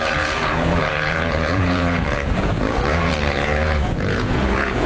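Enduro dirt-bike engine revving hard in repeated throttle bursts of about a second each, its pitch rising and falling, as it labours up a steep sandy climb.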